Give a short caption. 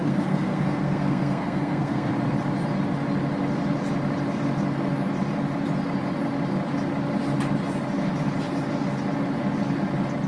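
Volvo B10BLE bus's rear-mounted six-cylinder diesel engine running under way, heard from inside the passenger saloon.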